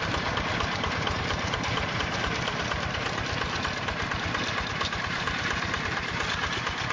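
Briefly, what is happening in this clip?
Single-cylinder Yanmar diesel engine of a Quick G1000 two-wheel hand tractor running steadily under load, a fast even pulse of firing strokes.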